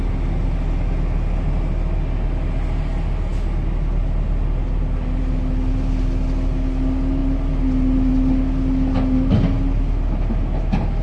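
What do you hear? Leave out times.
Volvo EC950E crawler excavator's diesel engine and hydraulics working under load.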